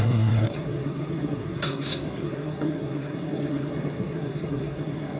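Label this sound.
kitchen hum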